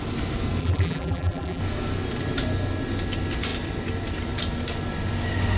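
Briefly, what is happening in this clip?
Computer keyboard keys clicking in a few scattered, irregular keystrokes over a steady low hum.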